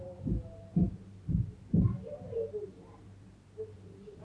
Soundscapes > Indoors
AMBHome Muffled Murmurs Through The Wall With Footsteps In an Apartment DASL SHORT
Next-door neighbors through the wall have a celebration with conversation and kids running around. Short Version. Recorded on Zoom M4 internal XY and was processed in iZotope RX.
Apartment, Murmurs, RoomTone, Ambiance, Muffled, Footsteps